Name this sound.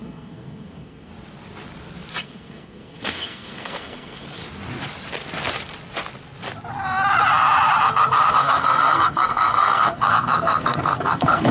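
chicken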